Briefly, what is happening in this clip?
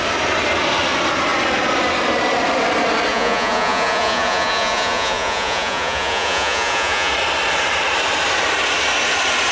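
Boeing 737-700 BBJ's twin CFM56-7 turbofan engines running at taxi power as the jet rolls past. It is a steady, loud jet whine and rush whose tone sweeps with a phasing quality as the aircraft moves by.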